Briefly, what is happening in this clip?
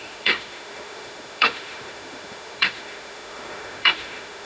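Old tracked bulldozer working as a snowplough.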